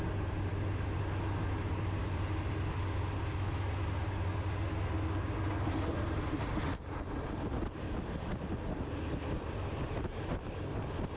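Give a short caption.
Moving passenger train heard from inside a carriage with open windows: a steady running rumble with a low hum, plus wind blowing in through the windows.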